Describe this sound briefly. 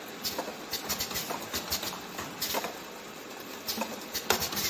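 Automatic jerry-can filling and capping line running.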